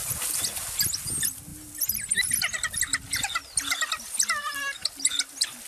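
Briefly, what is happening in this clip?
Pack of African wild dogs twittering: many rapid high-pitched chirps and squeals, some sliding downward, thick and continuous as they mob their prey.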